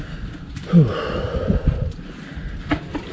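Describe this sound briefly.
A person breathing, with short breathy vocal sounds and a few sharp clicks.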